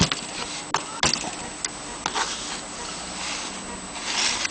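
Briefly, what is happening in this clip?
Sharp metal knocks and clicks as a Willcox & Gibbs sewing machine is handled and turned over on a table.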